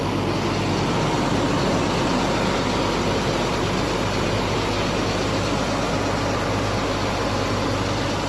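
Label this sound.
truck engine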